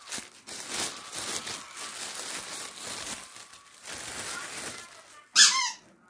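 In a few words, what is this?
squeaky toy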